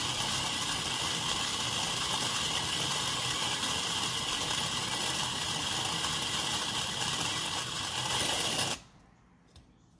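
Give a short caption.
Makita cordless drill driving a wooden box hand coffee grinder, grinding coffee beans.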